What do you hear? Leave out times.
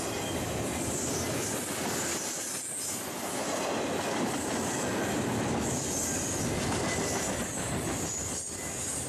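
Double-stack intermodal well cars of a freight train rolling past steadily, steel wheels rumbling and clicking on the rails, with a high wheel squeal that comes and goes.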